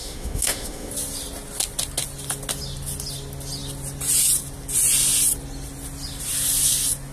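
Gravel and trowel clicking against a small plastic plant pot as small stones are spooned onto the soil, with one sharp click about half a second in and a few lighter ones after; then three short bursts of gritty scraping and rustling of potting mix as the pot is worked out of the soil and handled.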